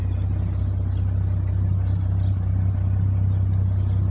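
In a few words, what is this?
car exhaust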